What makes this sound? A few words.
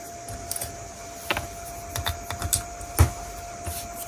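Lego bricks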